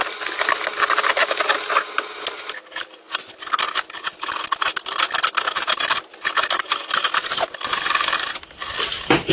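Utility knife cutting through a Coroplast corrugated plastic sheet: a fast, crackly run of small clicks and scrapes, with a louder knock near the end.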